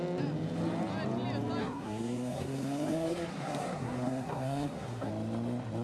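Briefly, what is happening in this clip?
Rally car engines on a dirt slalom course, revved hard and backing off again and again through gear changes and corners, so the engine note keeps climbing and dropping in pitch.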